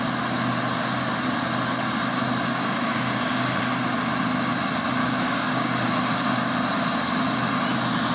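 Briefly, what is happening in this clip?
New Holland TX64 Plus combine harvester running as it cuts winter barley: a steady machine drone with a few held tones, growing slowly louder as it comes closer.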